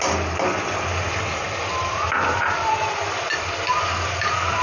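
Spices frying in hot oil in a kadai, a steady sizzle, with a spoon clinking and scraping against the pan several times as red chili powder goes in.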